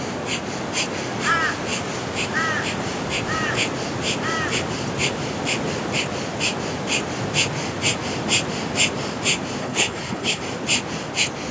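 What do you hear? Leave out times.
Breath of fire.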